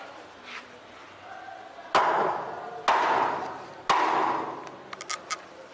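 Three loud hammer blows on metal about a second apart, each ringing out long after the strike, followed by a few lighter taps near the end.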